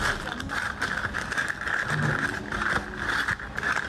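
A translucent paper bag crinkling and rustling as fingers reach into it and pull out stickers, a busy run of quick crackles.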